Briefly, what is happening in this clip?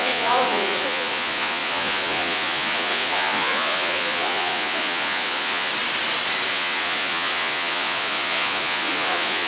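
Indistinct voices of people talking now and then over a steady hiss of background noise.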